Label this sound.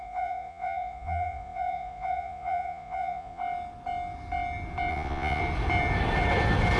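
level crossing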